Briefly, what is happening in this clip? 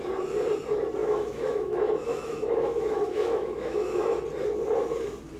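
Wooden spoon scraping and stirring around the bottom of a saucepan of cooking toffee, in repeated rasping strokes.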